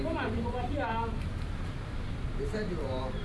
四維公園, 板橋區, New Taipei City - in the Park
in the Park, Some old people are playing chess, Traffic Sound
29 July 2015, 15:37